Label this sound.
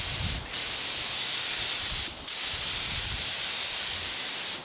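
spray gun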